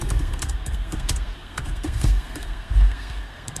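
Typing on a computer keyboard: an irregular run of light key clicks.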